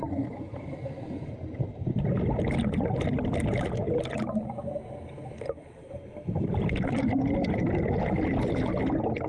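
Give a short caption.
Scuba diver breathing through a regulator underwater.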